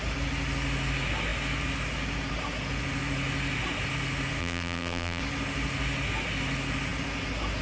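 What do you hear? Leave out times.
Desktop FDM 3D printer with a direct-drive extruder printing.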